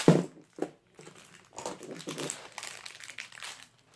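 A clear plastic bag of Beyblade parts crinkling in irregular bursts as it is handled, with one sharp thump about a third of a second in.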